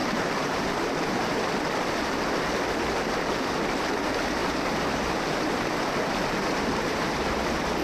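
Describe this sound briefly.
River water flowing, a steady rush.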